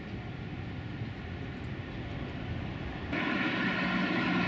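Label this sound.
truck engine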